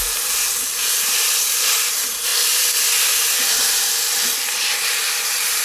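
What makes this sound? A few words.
sizzling meat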